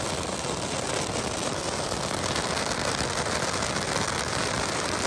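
Car-shaped ground firecracker burning: a steady, loud hissing rush as it sprays a jet of sparks, with crackling running through it. It tails off at the very end.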